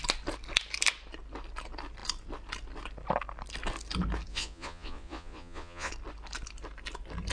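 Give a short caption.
Close-miked mouth sounds of a person biting and chewing raw black tiger prawn meat: a dense, irregular run of wet clicks and smacks.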